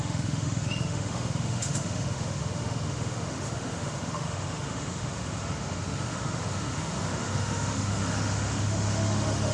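Steady motor-vehicle noise from motorbikes and cars on the road, with a low engine hum growing louder near the end as one comes closer.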